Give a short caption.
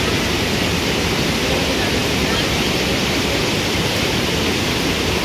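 Shallow creek water rushing over rocks, a steady hiss.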